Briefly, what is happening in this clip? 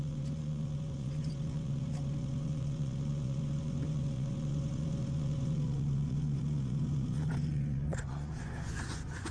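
Compact track loader's diesel engine running hard while it works a mulch pile.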